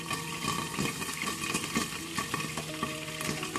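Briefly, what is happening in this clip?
Spoon clinking and scraping as batter is stirred in a bowl, over the steady sizzle of fritters frying in hot oil.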